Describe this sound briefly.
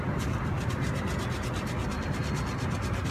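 Powdered gym chalk being worked through a fine wire-mesh sieve over a metal bowl: a steady gritty rubbing.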